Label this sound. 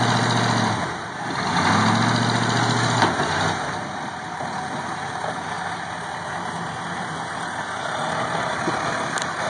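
truck engine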